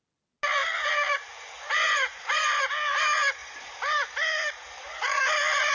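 Recorded calls of a Lear's macaw played back: a run of loud, harsh calls starting about half a second in, several of them rising then falling in pitch, repeated with short gaps.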